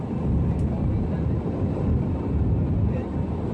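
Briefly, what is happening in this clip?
Airliner cabin noise during the takeoff roll: the jet engines and the rumble of the runway, heard from inside the cabin as a loud, steady, deep rumble.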